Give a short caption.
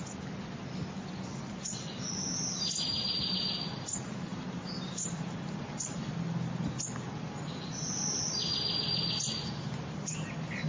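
Birds chirping.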